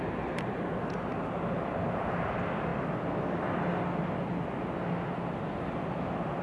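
Distant diesel locomotives hauling a long freight train: a steady engine drone with a constant low hum and rumble underneath.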